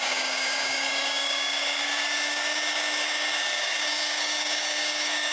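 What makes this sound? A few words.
CNC router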